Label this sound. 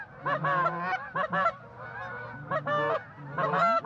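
goose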